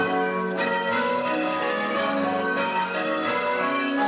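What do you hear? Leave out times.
Church bells being change-rung. Ringers pulling ropes swing the tower's ring of bells full circle, and the bells strike one after another in a steady, unbroken run of strokes at many different pitches.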